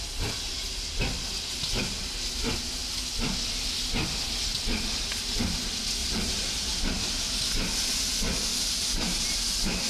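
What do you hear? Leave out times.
GWR Hall class 4-6-0 steam locomotive moving slowly.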